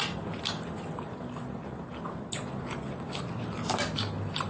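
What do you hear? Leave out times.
Chewing and mouth sounds of a person eating cooked snails, with scattered sharp clicks of the shells and toothpick as the meat is picked out.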